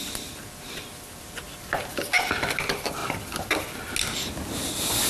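Sharp metal clinks and taps of a hand tool on a LeBlond lathe's cross slide as its gib is adjusted, about half a dozen spread over a couple of seconds after a quiet start, then a soft hiss near the end.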